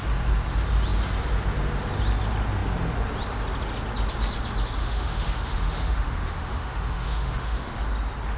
all the mornings of the ... - mar 6 2013 wed